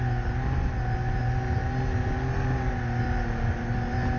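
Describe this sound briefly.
Classic trials car's engine pulling under load up a steep muddy climb.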